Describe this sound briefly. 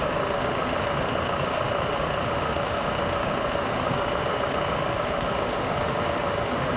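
John Deere tractor's diesel engine running steadily.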